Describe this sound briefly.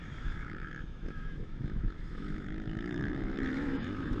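Conventional dirt bike engines revving up and down close by, over the steady high whine of a KTM Freeride-E electric dirt bike's motor.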